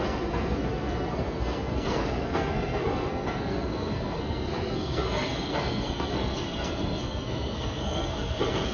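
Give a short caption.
New York City subway train running through the station, its steel wheels rumbling and clacking over the rail joints.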